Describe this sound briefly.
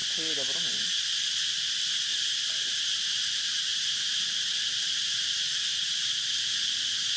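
Steady insect chorus in forest: a continuous high buzzing hiss that holds one level throughout. A couple of faint, brief pitched calls or voices sit far in the background.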